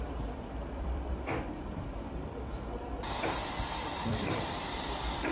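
Kitchen knife slicing a peeled potato, the blade knocking on a plastic cutting board a handful of times at uneven intervals. A steady hiss comes in suddenly about three seconds in.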